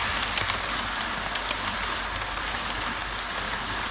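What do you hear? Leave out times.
HO-scale model trains rolling on KATO Unitrack viaduct track: a steady rushing rattle of metal wheels on the rails.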